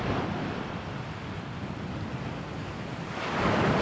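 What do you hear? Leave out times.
Wind rushing over the microphone, a steady noise that swells now and then.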